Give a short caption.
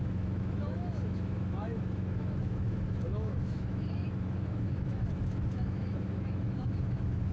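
Steady low drone of a vehicle's engine and road noise heard from inside the moving vehicle's cabin.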